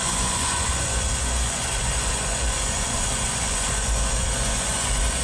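Harbor Freight Badland 2500 12-volt electric winch running steadily under load, its motor and gear train reeling in the steel cable at slow speed. A loud, even mechanical drone with a low, uneven rumble beneath it.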